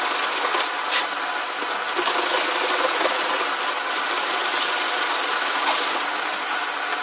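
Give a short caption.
Sandpaper backed by a thin metal plate, rubbed by hand against the wood inside a split in a wooden painting easel: a continuous scratchy hiss. The surfaces of the crack are being sanded to prepare them for gluing.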